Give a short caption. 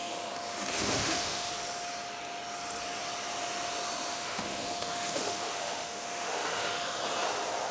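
Soniclean WhisperJet C2 canister vacuum running at full suction with a steady whine, its floor tool being worked over the floor so the suction noise swells and eases.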